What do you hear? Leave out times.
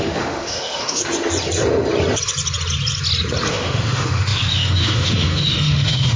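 A flock of budgerigars chirping and chattering, with many high calls overlapping all the way through.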